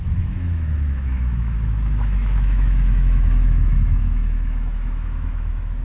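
1937 Austin Seven special hill-climb car driving past, its small four-cylinder engine running. It grows louder as the car passes close, loudest two and a half to three and a half seconds in, then fades as it pulls away.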